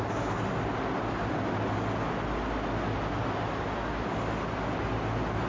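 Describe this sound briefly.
Steady mechanical background noise: a constant low hum under an even hiss, with a few brief higher hisses.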